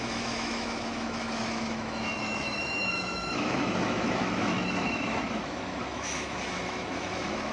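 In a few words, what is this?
wheel loader engine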